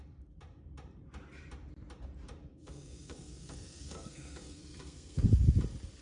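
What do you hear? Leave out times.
Tandoori chicken kebabs sizzling and crackling on a Hellfire grill tray over the embers inside an open wood-burning stove.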